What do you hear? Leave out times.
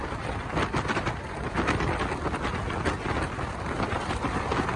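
Wind buffeting the microphone over the steady rumble and clatter of a moving passenger train, heard from a coach window, with irregular short knocks from the running gear.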